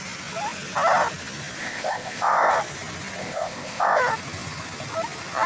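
Kingfisher nestlings calling in a regular rhythm, about every second and a half: each time a faint short rising chirp, then a longer, louder raspy note, four times.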